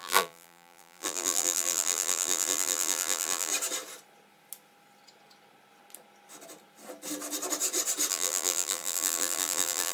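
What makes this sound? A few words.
hand saw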